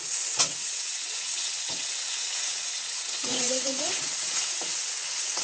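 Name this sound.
frying food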